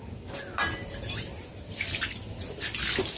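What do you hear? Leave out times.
Water poured from a steel tumbler splashing and dripping over a stone grinding slab as it is rinsed.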